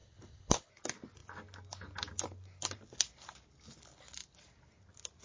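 Homemade white-glue-and-detergent slime being kneaded and squished by hand on a tabletop, giving irregular sticky crackles and pops.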